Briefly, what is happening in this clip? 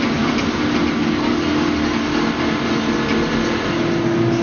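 SENNEBOGEN 880 EQ material handler's power unit and hydraulics running steadily, a constant machine drone with a low hum heard from inside the operator's cab as the machine slews its clamshell grab.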